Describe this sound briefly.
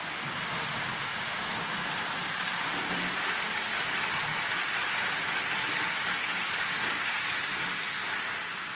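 TT-scale model train (Tillig BR 103 locomotive with IC coaches) running past on its track: a steady rolling hiss of the wheels and motor that swells as the coaches pass close.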